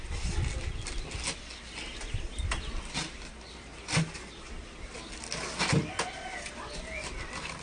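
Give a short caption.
A kitchen knife slicing through pineapple and knocking down onto a wooden table.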